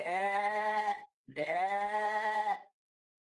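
A man imitating a goat's bleat with his voice: two long, wavering bleats with a short break between them.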